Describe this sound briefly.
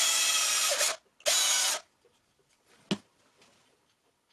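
Cordless drill running in about ten short bursts, one after another, while drilling a small part held in the hand. Before and after the drilling, scattered light clicks and knocks of handling.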